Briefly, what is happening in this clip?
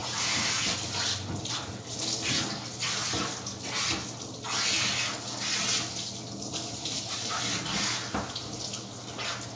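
Handheld grooming-tub sprayer running, water spraying onto a standard poodle's coat to rinse her, a steady hiss that swells and dips as the spray moves over the dog and tub.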